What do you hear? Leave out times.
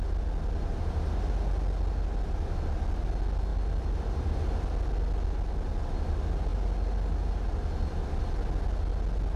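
Tugboat's engines running steadily: a loud low rumble, heavily coloured by vibration of the camera mount, with a faint steady high whine above it.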